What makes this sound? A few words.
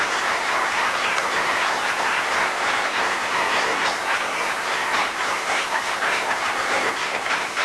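audience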